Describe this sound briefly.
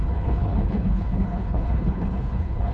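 Narrow-gauge (762 mm) electric train heard from its cab while running along the track: a steady low rumble of wheels and running gear, with a faint steady tone above it and a few sharp clicks.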